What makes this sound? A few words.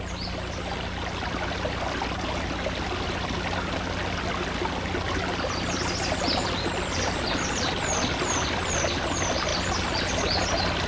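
stream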